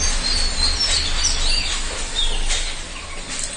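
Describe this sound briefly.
Small birds chirping repeatedly, with short quick chirps throughout, over a steady low hum and a few short clicks.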